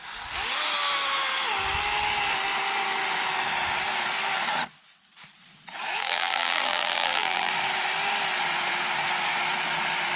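Kobalt 24-volt cordless electric chainsaw cutting a fallen log. The motor's whine climbs as the trigger is pulled, then settles lower as the chain bites into the wood. It stops about four and a half seconds in and starts again a second later, rising and then settling into the cut once more.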